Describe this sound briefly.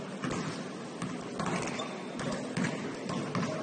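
Basketball bouncing on the court during a game.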